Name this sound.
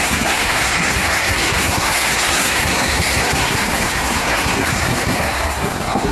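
ocean surf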